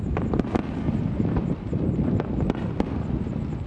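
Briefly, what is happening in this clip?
Fireworks display: a rapid barrage of aerial shells bursting overhead, many sharp reports overlapping into a continuous rumble.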